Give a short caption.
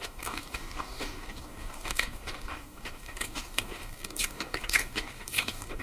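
Close-miked chewing of homemade shawarma wraps, with frequent short mouth clicks and soft crunches as they bite and chew.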